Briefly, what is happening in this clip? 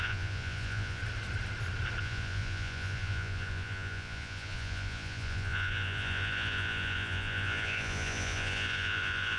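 Airflow of paraglider flight buffeting the microphone as a steady low rumble.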